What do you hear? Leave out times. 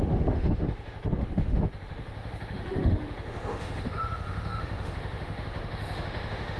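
Motorcycle engine running steadily at low revs.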